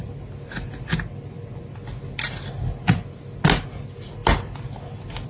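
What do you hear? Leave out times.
Light clicks, taps and rustles of a replacement battery pack being handled and pressed into the opened case of a Samsung Galaxy Tab 4 10.1 tablet.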